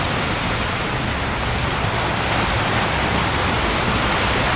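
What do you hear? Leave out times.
Ocean surf breaking on a sandy beach.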